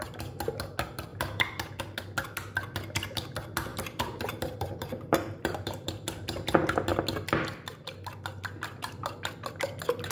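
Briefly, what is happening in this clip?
A metal utensil beating raw eggs in a ceramic bowl, clinking against the bowl in a fast, steady rhythm.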